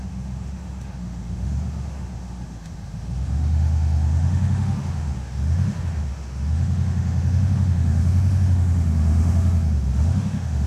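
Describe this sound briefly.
Jeep CJ-5's engine running under load as it crawls over boulders, the revs rising and falling unevenly with the throttle.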